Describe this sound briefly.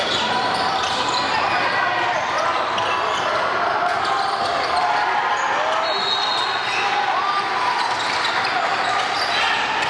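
Busy gymnasium during a basketball game: a basketball bouncing on the hardwood, sneakers squeaking, and many voices talking and calling out across the echoing hall.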